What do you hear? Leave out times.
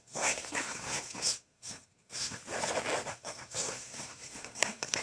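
Miniature Schnauzer puppies scuffling in play.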